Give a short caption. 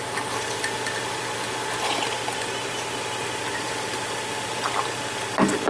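Mostly faint room tone with a quiet sip from a ceramic coffee mug.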